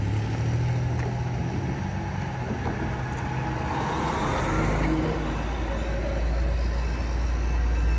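Road traffic passing close by: a car, then a semi tractor-trailer tank truck going by, its engine bringing a deep, loud rumble from about halfway through.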